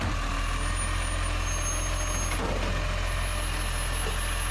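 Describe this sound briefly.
Side-loader garbage trucks running on diesel, the engine revving up and down with a rising and falling whine as the automated arm lifts and empties wheelie bins.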